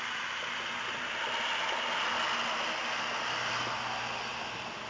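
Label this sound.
vehicle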